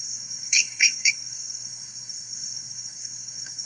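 Three short, high-pitched yips from a Yorkshire terrier puppy in quick succession about a second in, over a steady chirring of crickets.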